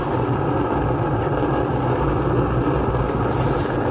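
East German Barthel petrol camping stove burning under a pan of water, its burner giving a steady rushing hiss.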